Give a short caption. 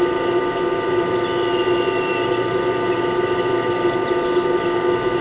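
Steady hum of several constant tones, with faint quick high ticks or chirps scattered through it.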